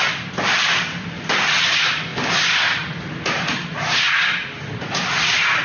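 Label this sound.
squeegee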